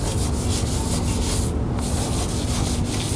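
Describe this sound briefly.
Long-bristled Easy Reach wheel brush scrubbing a wet truck rim soaked in wheel cleaner: fast, scratchy back-and-forth rubbing.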